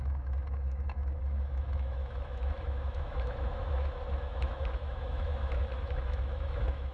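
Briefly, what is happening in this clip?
Wind rushing over a handlebar-mounted GoPro's microphone on a road bike at speed: a loud, steady, buffeting rumble.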